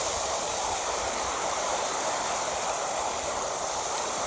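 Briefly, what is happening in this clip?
Steady rushing outdoor noise with no distinct events.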